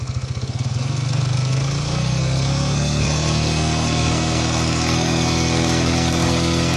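Small off-road vehicle's engine idling with a fast pulsing beat, then revving up about half a second in and running steadily at higher revs as it moves off.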